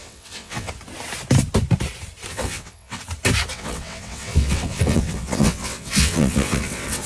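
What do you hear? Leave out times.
A person moving about and getting up in a van's cab: a seatbelt being released, clothing rustling and things being handled, with a string of knocks and thumps.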